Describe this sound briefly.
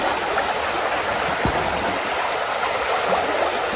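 A creek flowing: a steady rush of running water.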